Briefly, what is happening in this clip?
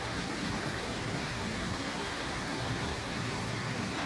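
Large crawler bulldozer's diesel engine running steadily, a low rumble under a constant hiss, with a few faint clicks.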